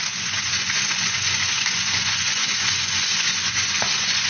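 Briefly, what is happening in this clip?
Marinated chicken piece sizzling steadily in oil on a flat tawa over low heat, with a few taps and scrapes of a metal slotted spatula pressing it against the pan.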